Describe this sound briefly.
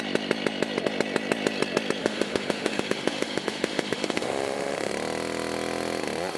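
Stihl MS 880 Magnum chainsaw, a 121.6 cc two-stroke, being pull-started. A series of short starter-cord pulls and sputters comes first.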